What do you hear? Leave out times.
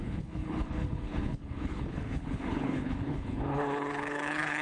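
Audi S4's supercharged V6 with an AWE Touring exhaust, heard from inside the cabin, pulling under throttle with the pitch climbing.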